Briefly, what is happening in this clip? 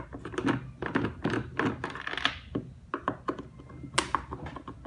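Screwdriver backing Torx screws out of a pressure washer's plastic housing: a run of irregular small clicks and scrapes, with a few sharper knocks.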